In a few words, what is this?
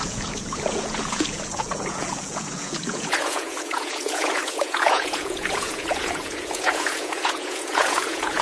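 kayak paddling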